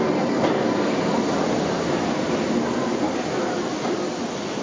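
Jungfraubahn electric narrow-gauge rack-railway train running past the platform: a steady rumble with a single sharp click about half a second in.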